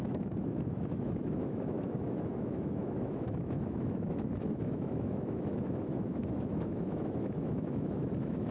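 Loud wind buffeting the microphone from a moving car: a dense, steady low rumble that covers everything else.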